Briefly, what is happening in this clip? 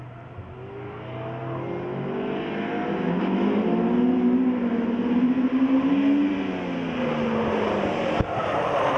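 Small hatchback race cars lapping a circuit, their engines revving up and down as they accelerate and lift. The engine notes of more than one car overlap.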